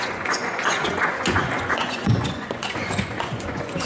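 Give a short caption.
Table tennis rally: the plastic ball clicking sharply off the paddles and table in quick exchanges.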